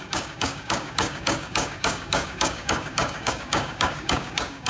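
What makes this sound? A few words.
power hammer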